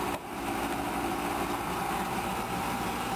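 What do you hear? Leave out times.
Small gasoline engine of a hydraulic rescue-tool power unit running steadily, driving the pump for the spreader hoses, its note shifting now and then.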